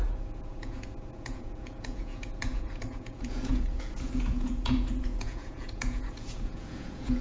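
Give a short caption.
Stylus tapping and scratching on a tablet while handwriting, faint irregular small clicks over a low steady hum.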